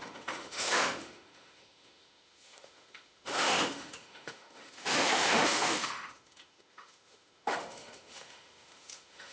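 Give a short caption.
Steel firewall panel of a 1930 Ford Model A cab being wrenched and levered free.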